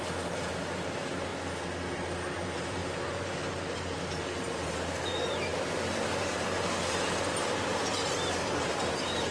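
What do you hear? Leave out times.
Heavy diesel engine of a Hitachi 870 XXL long-reach demolition excavator running steadily under load.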